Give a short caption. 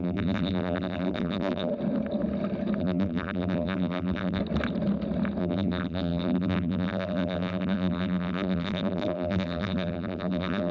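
Steady rush and rumble of a cyclocross bike at race speed as heard by a Garmin VIRB action camera riding along: wind on the microphone and tyres on pavement and grass, with frequent sharp clicks and rattles from the bike and camera jolting over bumps.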